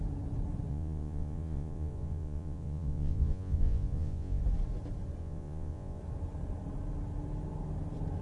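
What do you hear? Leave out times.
Volvo XC90 D5's four-cylinder twin-turbo diesel and its tyres heard from inside the cabin while driving: a steady low rumble with an engine note that rises and falls gently.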